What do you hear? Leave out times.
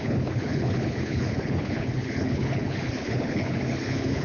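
Boat's outboard motor running at speed while towing a tube.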